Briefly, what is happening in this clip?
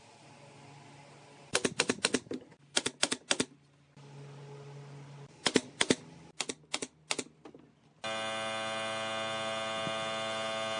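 Pneumatic brad nailer firing in quick runs of three to five shots, about six runs in all.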